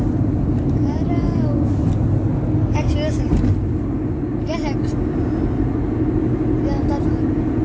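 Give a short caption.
Steady low rumble of a car heard from inside its cabin, with faint voices in the background.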